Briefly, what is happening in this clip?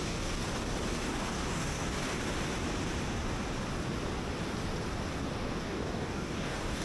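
Sea surf breaking and washing on a sandy shore, a steady rush that swells and eases, with wind buffeting the microphone underneath.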